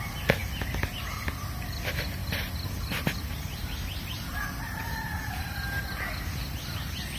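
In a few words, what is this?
rooster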